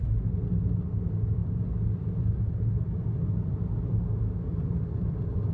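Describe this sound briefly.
Steady low road and engine rumble of a car at highway speed, heard from inside the cabin.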